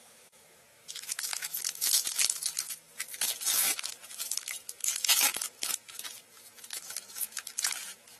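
Foil wrapper of an Epoch trading-card pack being torn open and crinkled by hand: a run of crackly tearing and crinkling that starts about half a second in and stops about seven and a half seconds in.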